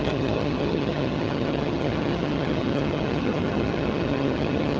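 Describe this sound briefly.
Kawasaki R160B subway train with Alstom propulsion running along the track: a steady, even rumble of wheels and running gear.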